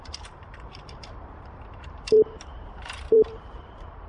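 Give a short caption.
Light clicks of the rifle's breech being worked and loaded.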